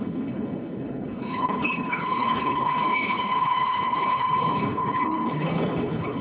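Underground mine train running on rails through a tunnel: a low rumble, joined about a second in by a steady high-pitched squeal.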